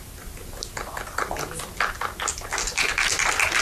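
Audience clapping: a few scattered claps at first, building into denser, louder applause over the last second or two.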